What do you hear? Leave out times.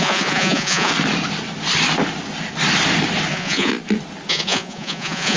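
Camo duct tape being pulled off the roll and wrapped around a backpack's nylon hip-belt strap, in a string of ripping and crackling peels with pauses between.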